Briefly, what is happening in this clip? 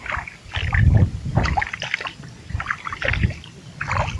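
Shallow water sloshing and splashing in irregular short bursts, over a low rumble.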